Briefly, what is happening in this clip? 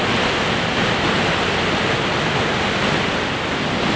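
Steady rush of the Iguazu Falls' huge waterfalls in high, muddy flow: a dense, unbroken water noise. The hiss in its upper range grows and fades several times.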